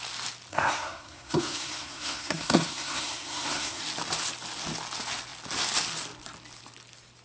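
Bubble wrap crinkling and rustling as it is handled and pulled off a wrapped airsoft gun part, with a few sharp clicks mixed in.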